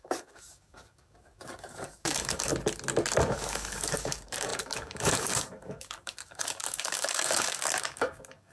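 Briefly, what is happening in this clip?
Close-up rustling and tearing of something handled by hand, with scattered clicks and taps.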